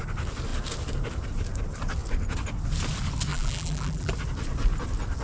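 A young Groenendael Belgian Shepherd dog panting, its breaths coming about two or three a second, with a few short sharp crackles among them.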